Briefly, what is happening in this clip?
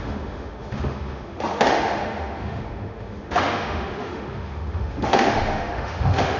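Squash rally.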